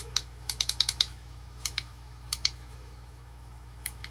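Small plastic buttons on a TIDradio Bluetooth speaker-microphone clicking as they are pressed repeatedly, in quick groups of clicks with short pauses between them.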